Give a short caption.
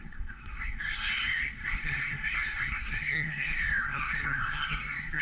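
Birdsong: many chirping and whistled bird calls overlapping one another.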